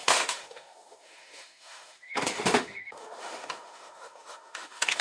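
Steel tools clicking and scraping against a transmission circlip as it is prised from its groove in the center support, with a short metallic clatter and ring about two and a half seconds in and more sharp clicks near the end.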